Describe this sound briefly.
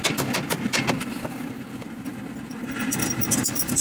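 Knocks, taps and clicks of particleboard flat-pack cabinet panels being handled and fitted together.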